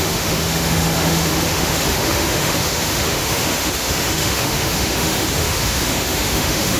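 Steady rain falling, a dense even hiss with no let-up.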